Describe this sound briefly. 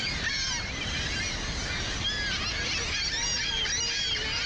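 A gull colony calling: many short, overlapping cries from dozens of birds, over a steady low rumble.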